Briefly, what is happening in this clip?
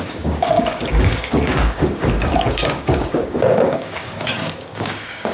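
Kitchen clatter: cups and crockery being handled and set down on a wooden table.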